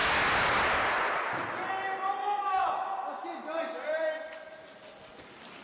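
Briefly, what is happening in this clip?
Indistinct voices of players in a large echoing hall, over running footfalls and repeated thuds and knocks.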